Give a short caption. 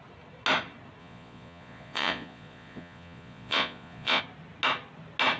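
Kitchen knife chopping a bar of soap into small pieces, the blade knocking sharply on the countertop with each cut.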